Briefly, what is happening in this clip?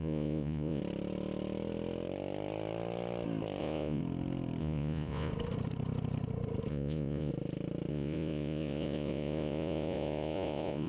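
125cc Zongshen pit bike's single-cylinder four-stroke engine running hard while being ridden, its pitch rising and falling over and over with throttle and gear changes.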